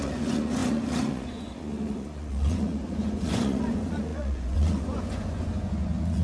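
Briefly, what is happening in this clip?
Jeep Wrangler YJ's engine revving in repeated bursts as it crawls over loose rock and dirt, pitch rising and falling with the throttle.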